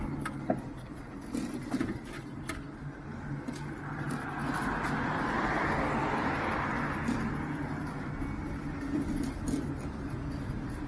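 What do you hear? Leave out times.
Road traffic passing close by.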